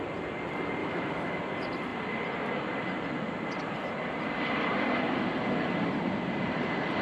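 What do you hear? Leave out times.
Airbus A320-200 airliner's jet engines on final approach.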